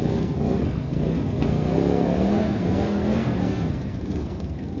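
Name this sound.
RC car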